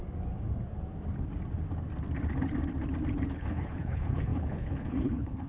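X30 Junior two-stroke kart engine running steadily.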